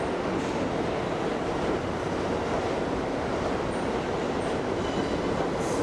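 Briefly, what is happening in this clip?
An R62 New York City subway train runs along the platform with a steady rumble and clatter.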